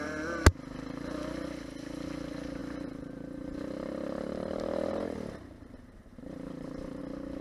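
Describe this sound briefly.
Lifan 250 four-stroke pit bike engine heard from a camera on the bike, revving up and easing off again and again while riding.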